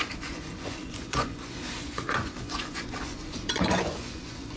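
Steel kitchen knives knocking and clinking on a plastic cutting board and against each other, a few sharp clicks with the loudest about four seconds in, over soft rubbing as raw chicken is handled and cut.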